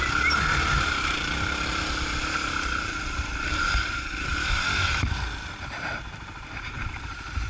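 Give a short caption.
Yamaha dirt bike engine idling.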